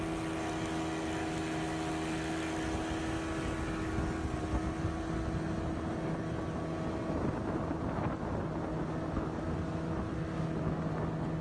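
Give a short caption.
Johnson 25 outboard motor driving a small aluminium boat.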